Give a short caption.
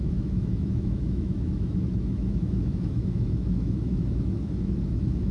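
Steady cabin roar inside a Boeing 737-500 on approach, heard from a window seat: engine and airflow noise of its CFM56-3 turbofans, deep and even, with a faint steady high tone above it.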